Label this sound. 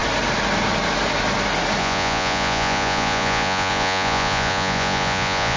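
car engine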